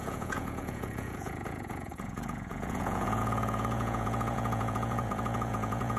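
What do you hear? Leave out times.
Chicago portable generator's small two-stroke engine on a cold start. A pull of the recoil cord.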